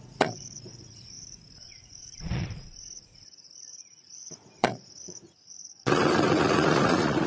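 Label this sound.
cricket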